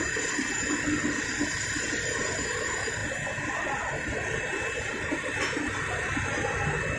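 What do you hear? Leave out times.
Steady industrial machinery din: a continuous rushing hiss with a constant high-pitched whine and a low hum underneath.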